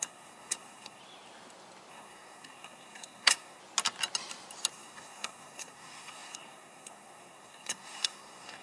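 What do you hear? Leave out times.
Socket wrench on a car's lug nuts: scattered sharp metallic clicks and ticks in short irregular clusters as the nuts are run onto the wheel studs and snugged down.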